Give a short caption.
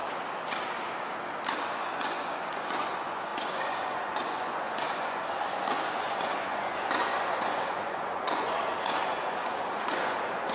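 Tennis balls being struck by rackets and bouncing on the court.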